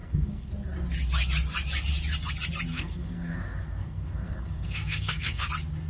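Quick, scratchy rubbing strokes in two bursts: one about a second in that lasts about two seconds, and a shorter one about four and a half seconds in.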